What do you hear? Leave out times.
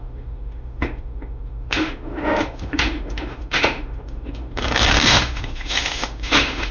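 Hands shuffling a deck of love-message oracle cards, a string of short, irregular papery riffles and slides.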